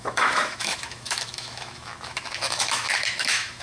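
Stiff clear plastic pen packaging being handled and opened by hand, giving a run of irregular crinkles and clicks that grow busier near the end.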